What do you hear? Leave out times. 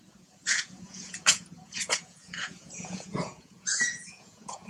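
Macaques making faint, short sounds while grooming: a string of brief scratchy noises.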